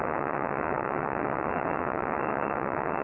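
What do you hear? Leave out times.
Amateur radio receiver on the MAX Valier satellite's CW beacon: steady static hiss with faint Morse code beeps keying out "DE II3MV MAX VALIER SAT". The beep pitch falls slowly throughout, the Doppler shift of the passing satellite.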